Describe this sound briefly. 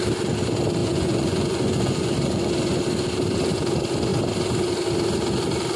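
A steady machine hum: a constant drone with one held pitch over a low rumble.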